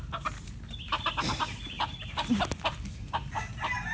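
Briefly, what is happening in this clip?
Chickens clucking.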